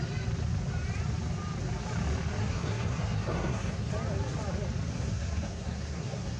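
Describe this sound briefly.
People talking in the background over a steady low rumble, with a few short high chirps early on.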